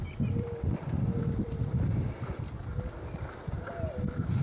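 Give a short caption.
RC rock crawler creeping over loose wooden planks: irregular knocks and thumps of its tires and chassis on the boards, with a faint motor hum coming and going.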